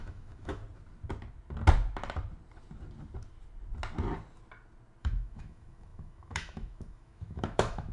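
Irregular sharp clicks and knocks of a small Raspberry Pi storage-server case being handled as its top clamshell is pressed on and snaps into place, the case knocking on a wooden desk. The loudest knock comes about one and a half seconds in, with a quick run of clicks near the end.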